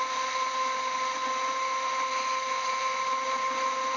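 Electric mixer motor running continuously with a steady whine, stirring salt into water.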